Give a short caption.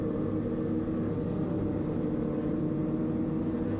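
Motorcycle engine running at a steady cruise, its pitch drifting gently up and down.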